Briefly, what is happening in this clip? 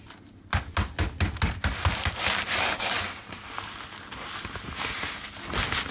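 Clear plastic bag of crushed biscuit crumbs crinkling as it is worked and handled.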